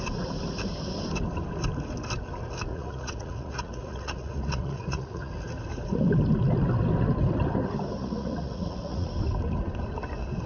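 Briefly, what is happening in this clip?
Underwater diver breathing through a diving helmet.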